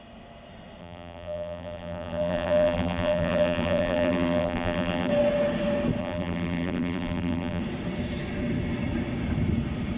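DB Class 185 electric locomotive hauling an intermodal container freight train past at close range: the rolling rumble swells sharply about one and a half to two and a half seconds in as the locomotive arrives, with a steady high tone over it for a few seconds. The container wagons then roll by with a steady rumble and a single sharp knock near the end.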